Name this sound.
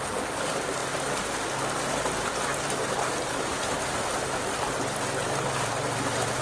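stream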